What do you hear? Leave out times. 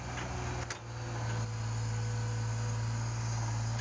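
New Holland LX465 skid steer loader's engine running, its note rising and falling with the work, with many sharp clanks and knocks of metal as the bucket batters and lifts an old wood-fired boiler.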